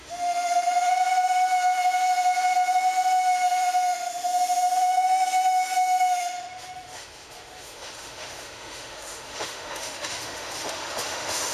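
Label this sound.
steam train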